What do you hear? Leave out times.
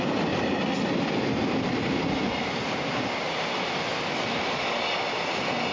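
Container freight train wagons rolling past at speed, their wheels clattering over the rail joints in a steady run.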